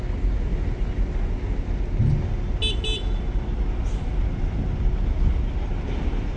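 Steady low rumble of engines at a ferry loading pier, with two quick high toots of a vehicle horn about three seconds in.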